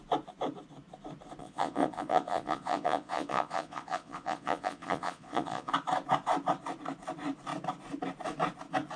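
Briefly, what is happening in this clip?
Wooden stylus scratching the black coating off a scratch-art sheet. A few separate strokes first.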